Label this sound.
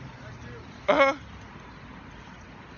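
vehicle engine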